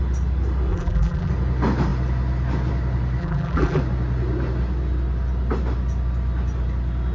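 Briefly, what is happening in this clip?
Diesel railcar running, heard from inside: the engine's steady drone with wheels clicking over the rail joints.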